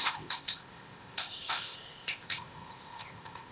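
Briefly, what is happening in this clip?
Steel spoon clinking and scraping against a stainless-steel bowl and plate as dal is spooned out: scattered sharp clicks in several clusters, some with a short metallic ring.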